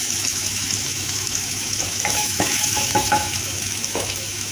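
Ginger-garlic paste and green chilli sizzling steadily in hot oil in a kadhai as they are lightly fried, with a few clicks and scrapes of the spatula against the pan around the middle.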